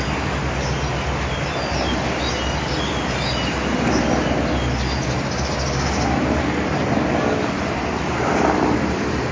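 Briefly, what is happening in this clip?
Harbour-front ambience.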